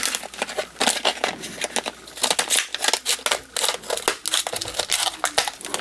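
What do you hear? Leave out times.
Scissors cutting open a stiff plastic blister pack: many irregular snips, crackles and crinkles of the plastic and card.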